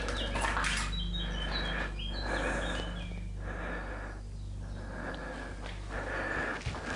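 Slow footsteps on an old floor over a steady low hum, with a few short bird chirps in the first half.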